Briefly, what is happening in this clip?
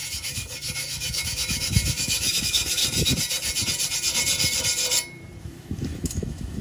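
Wire brush scrubbing across a stick-weld bead on thin square steel tube, cleaning off the slag.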